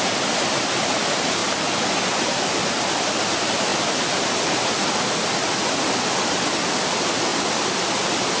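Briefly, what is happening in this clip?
Waterfall and the mountain stream below it rushing over rocks: a steady, loud, unbroken hiss of falling water.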